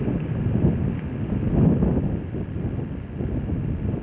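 Wind buffeting the microphone outdoors: a low, uneven rumble that rises and falls in gusts.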